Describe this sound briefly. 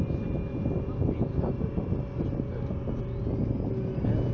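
MAN NL223 low-floor city bus heard from inside the passenger cabin while driving: the rear-mounted six-cylinder diesel engine's steady drone.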